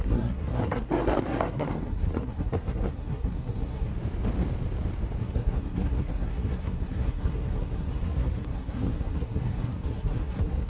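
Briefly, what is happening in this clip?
Steady wind rushing over the camera microphone on a motorcycle at highway speed, with road and engine noise underneath.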